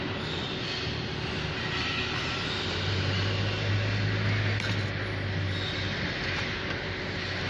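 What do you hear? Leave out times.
Steady, loud mechanical background noise with a low hum, like a running machine or fan, with a few faint clicks of metal parts being handled.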